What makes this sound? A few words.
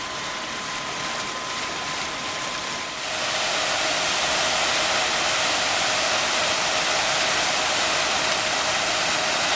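Archimedean screw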